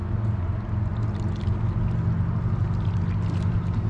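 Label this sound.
engine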